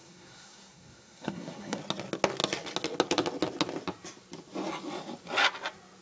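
Scraping, rubbing and clicking of hands handling small plastic toy horse figures and the phone, a dense run of quick clicks and scrapes starting about a second in, over a faint steady hum.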